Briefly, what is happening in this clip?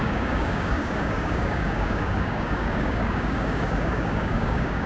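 Steady city road traffic noise, an even hum of cars on the street with no single event standing out.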